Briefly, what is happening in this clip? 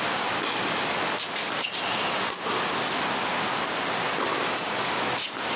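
Tennis point being played: scattered short, sharp racket-on-ball hits over a steady rush of noise.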